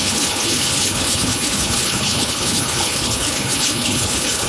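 Bathroom sink tap running steadily, the water splashing over hands as mask gel is washed off them.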